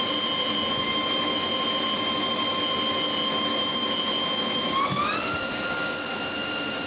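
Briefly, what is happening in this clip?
HAAS TL-3 CNC lathe spindle turning.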